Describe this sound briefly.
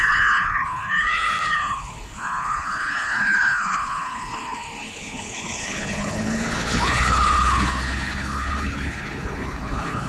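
Domestic cat yowling its mating-season courtship call.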